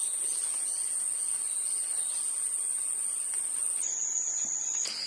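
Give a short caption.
Forest insect chorus shrilling steadily in high continuous tones.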